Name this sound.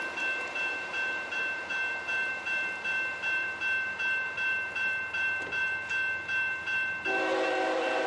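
crossing bell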